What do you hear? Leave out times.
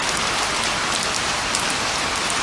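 Steady rain falling, a dense patter of small sharp drops, slowly fading out.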